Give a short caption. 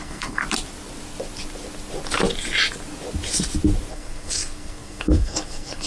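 Hobby knife blade scraping and picking softened paint off a metal part, with gloved hands rubbing and rustling on newspaper: irregular scrapes and crackles broken by sharp clicks.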